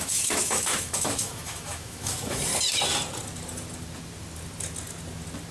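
Light handling noises of a tape measure and pencil worked against a wall: a brief scraping swish at the start and another about three seconds in, with small clicks and taps between them. It then settles to faint room noise.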